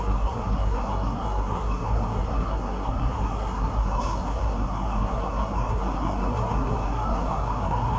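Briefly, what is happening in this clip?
2002 Mack Vision CX613 tractor's diesel engine running as the truck drives away and comes back around.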